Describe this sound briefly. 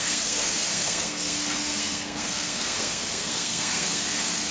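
Steady hiss and hum of knitting-factory machinery running in the background, with a few faint brief rustles.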